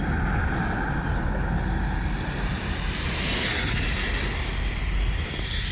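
A 1/18 Bezgar HM181 RC car's 3650 brushless motor whining at speed down the road, swelling to its loudest just before four seconds in, with a thin high whine after, over wind on the microphone.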